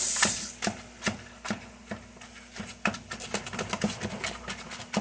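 A mixing utensil knocking and scraping against a plastic bowl while stirring thick mashed sweet potato filling by hand, in irregular clicks a few times a second over a low steady hum.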